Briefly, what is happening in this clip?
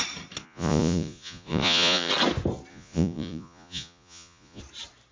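Laminate flooring planks being laid by hand on a floor: irregular sharp knocks and clicks of the boards.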